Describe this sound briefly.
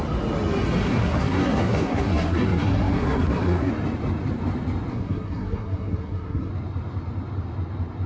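A train passing at speed.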